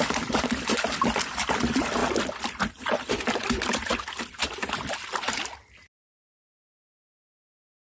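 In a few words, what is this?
dog splashing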